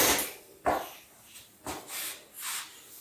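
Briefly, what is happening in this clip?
Rubber soles of Nike Air Max sneakers pressing, rolling and grinding a small inflatable plastic beach ball against a tiled floor.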